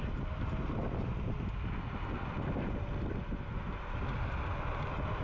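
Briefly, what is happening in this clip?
Steady wind rush on the microphone and road noise from an electric scooter riding along a road, with a faint whine that slowly drifts in pitch.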